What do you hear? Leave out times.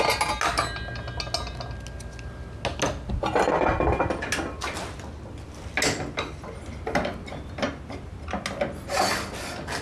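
Metal lathe parts of a 1954 Shopsmith Mark V being handled and fitted onto the machine: scattered clanks, knocks and scrapes.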